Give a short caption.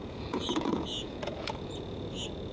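Plastic bait bucket and its lid being handled.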